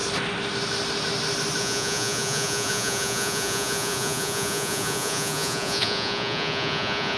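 A steady mechanical hum with an even hiss and one constant droning tone, unchanging throughout; a faint tick about six seconds in.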